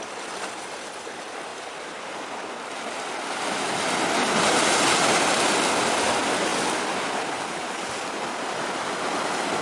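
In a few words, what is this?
waves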